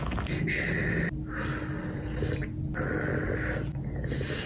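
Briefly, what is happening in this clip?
Spicy fish soup bubbling faintly in a hot black stone pot.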